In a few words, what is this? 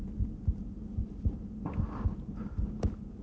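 thumps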